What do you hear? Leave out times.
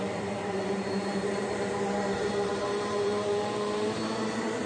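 Bissell PowerForce Helix bagless upright vacuum with its 10-amp motor running steadily, its whine wavering slightly in pitch and loudness as it is pushed back and forth over thick shag carpet.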